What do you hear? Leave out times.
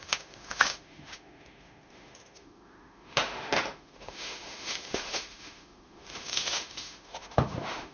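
Clear plastic wrap on a small cardboard box being slit open and peeled off.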